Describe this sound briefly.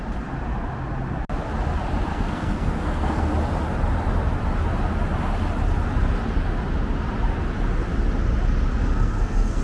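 Traffic on a busy city avenue: a steady wash of cars and buses passing.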